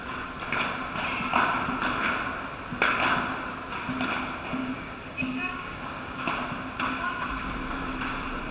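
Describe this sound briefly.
Padel rally: irregular, sharp knocks of the ball struck by paddles and bouncing off the court and glass walls, echoing in a large indoor hall, with voices in the background.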